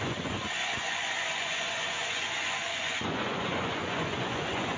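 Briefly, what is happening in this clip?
Sawmill band saw running and ripping a large slab of red meranti into boards: a loud, steady noise of motor and blade in the wood. The sound switches abruptly several times between a fuller, deeper noise and a thinner, higher hiss.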